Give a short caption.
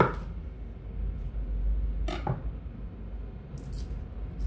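Japanese kitchen knife cutting through an onion onto a wooden cutting board: two sharp chops.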